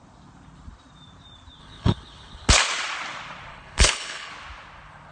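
Two shots from a Smith & Wesson M&P 15-22 semi-automatic .22 LR rifle, about a second and a quarter apart, each followed by an echo that fades over about a second.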